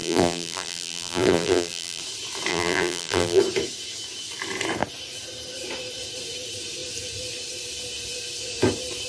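A metal spoon stirring tea in an aluminium saucepan, clinking and scraping against the pan a handful of times in the first half. After that only a faint steady hiss with a thin hum is left.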